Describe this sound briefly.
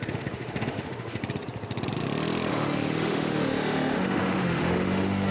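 Honda SH150 scooter's single-cylinder four-stroke engine running and riding, its pitch stepping up and down several times and rising and falling as it revs.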